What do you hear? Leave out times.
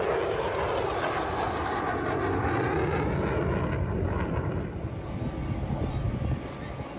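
Jet engines of a formation of military jets flying an air show display, a loud steady roar that swells and fades as they pass, with a gliding whine in its pitch.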